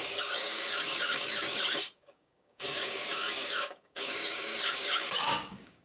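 Parkside Performance PBSPA 12 B2 12 V brushless cordless drill driver running in three short bursts, each stopping abruptly, the last one winding down over about half a second. Its 4 Ah battery is almost exhausted and the drill keeps cutting out.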